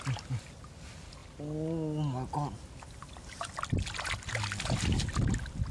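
Shallow muddy water splashing and sloshing in irregular bursts as a large fish thrashes and is grabbed by hand. The splashes start about four seconds in and grow busier toward the end.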